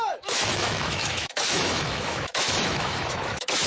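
Artillery fire: four loud blasts about a second apart, each starting sharply, ringing on for about a second, then cutting off abruptly.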